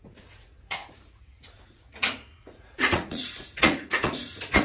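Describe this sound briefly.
Sharp clacks from a chiropractic adjusting table under hand thrusts on a patient's hip and lower back. There are two single knocks.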